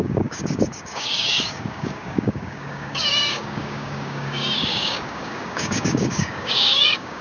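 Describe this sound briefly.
Black cat meowing repeatedly.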